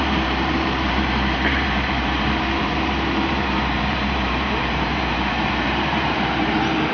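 Heavy diesel demolition machinery running steadily, a continuous engine drone with a low held hum.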